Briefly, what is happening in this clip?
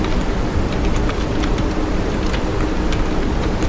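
Computer keyboard being typed on: a string of light, irregular key clicks over a steady hiss.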